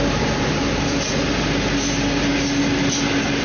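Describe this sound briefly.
A loaded coal train climbing a grade.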